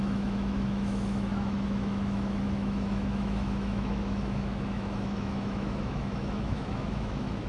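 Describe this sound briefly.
Large engine running steadily: a constant low hum over an even wash of mechanical noise.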